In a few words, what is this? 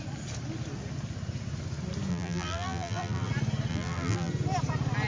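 engine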